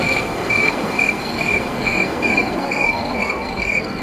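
Cricket chirping steadily, a little over two short, high chirps a second.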